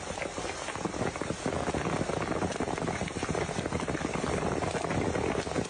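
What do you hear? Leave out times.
Popcorn kernels popping in hot oil in frying pans.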